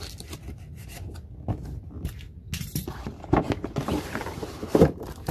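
A cardboard action-figure box being opened and handled: irregular scrapes, rubs and light clicks of cardboard and packaging, with a couple of louder clicks in the second half.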